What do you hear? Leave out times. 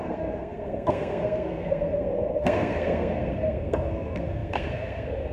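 Badminton rackets hitting a shuttlecock during a doubles rally.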